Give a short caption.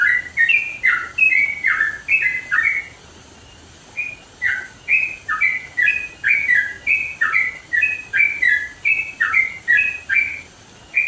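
Yellow-vented bulbul (trucukan) singing.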